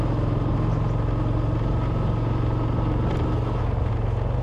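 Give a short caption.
Small motorbike engine running steadily as it rides along a lane.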